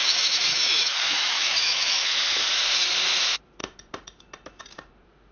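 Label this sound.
power tool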